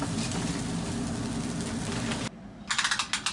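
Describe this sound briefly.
A steady hiss with a low hum.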